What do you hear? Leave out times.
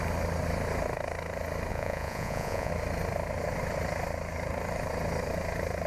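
Helicopters, one of them a Eurocopter EC-135, running on the ground: a steady high turbine whine over rotor and engine noise, holding at one level without spooling up to lift off.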